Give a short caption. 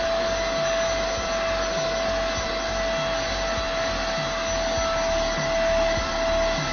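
absob AB-114 cordless handheld vacuum cleaner running: a steady motor whine over the rush of suction, with occasional light knocks as the nozzle is worked along a carpeted edge.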